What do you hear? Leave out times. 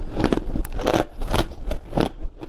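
Close-miked crunching of refrozen freezer frost being bitten and chewed, a dense stream of rapid crackles, mixed with a metal spoon scraping and scooping through the frost in a silicone bowl.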